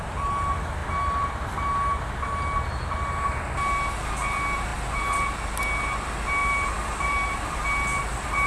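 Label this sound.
reversing alarm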